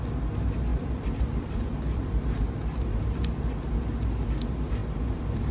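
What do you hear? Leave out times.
Dried masking fluid being rubbed and peeled off watercolour paper with fingertips: faint, scattered little crackles and ticks at irregular times over a low background hum.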